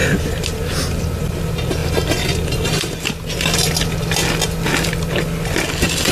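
Steel pry bar clinking and scraping against concrete at irregular moments as it is worked into a saw cut to lever up a cut slab section, over a faint low steady hum.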